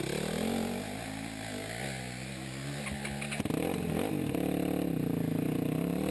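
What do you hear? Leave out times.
Dirt bike engine running under way, its revs rising and falling with the throttle.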